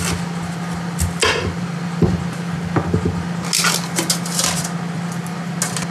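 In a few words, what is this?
tap water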